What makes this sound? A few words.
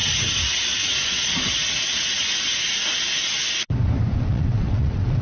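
pressure cooker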